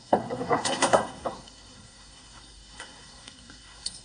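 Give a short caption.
Ratchet tie-down being cranked tight to secure a truck on a trailer: a couple of sharp clicks.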